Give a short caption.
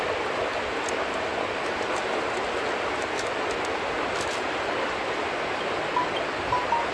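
Six Mile Water river flowing, a steady rush of water.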